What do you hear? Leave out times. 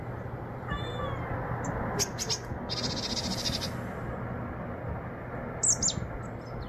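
Stray cat meowing plaintively in repeated calls that fall in pitch, with birds chirping.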